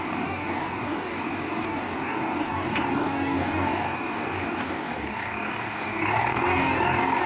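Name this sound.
backhoe loader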